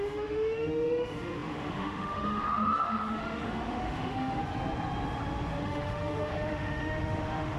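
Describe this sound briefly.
Siemens VAL 208 rubber-tyred automatic metro train accelerating, heard from inside the front of the train.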